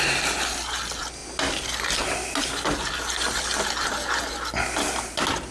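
Metal tongs stirring a thickening wine-and-butter pan sauce in a stainless steel skillet: a few sharp clinks and scrapes of metal on the pan over a faint steady hiss, with two quick clinks near the end.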